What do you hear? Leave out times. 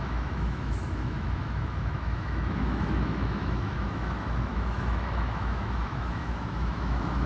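Ocean waves washing against a rocky shore, heard as the soundtrack of a video played back.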